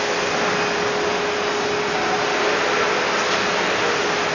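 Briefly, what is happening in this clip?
Steady rushing room noise with a faint constant hum, like a gym's ventilation or air handling.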